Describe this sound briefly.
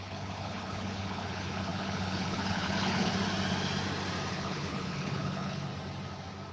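New Holland T7.235 tractor's six-cylinder diesel engine running under load while pulling a five-furrow plough through hard ground.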